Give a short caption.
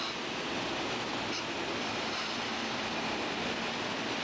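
Metro-North electric multiple-unit commuter train passing close along a station platform: a loud, steady rush of wheels on rail and running gear.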